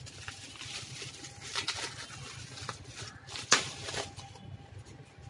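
Bubble wrap crinkling and rustling as it is pulled apart and unwrapped by hand, with a few louder crackles about one and a half and three and a half seconds in.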